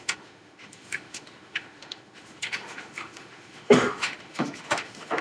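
Scattered clicks, taps and rustles from people handling papers and working at laptops, irregular and unrhythmic, with a louder, fuller rustle or bump about four seconds in.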